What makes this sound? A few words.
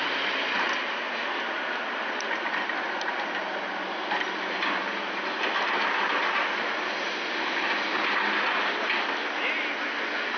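vehicle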